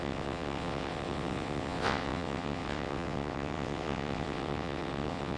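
Steady rumble and tyre hiss of road traffic on a wet street as a coach approaches, with a short sharp hiss about one and a half seconds in.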